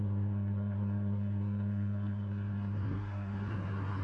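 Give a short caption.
Lexus IS350's 3.5-litre V6 heard at the tailpipe through an HKS Hi Power catback exhaust and Invidia midpipe, holding steady revs while driving.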